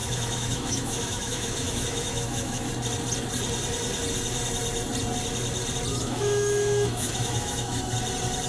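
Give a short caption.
Solidoodle 3 3D printer running a print: a steady mechanical hum.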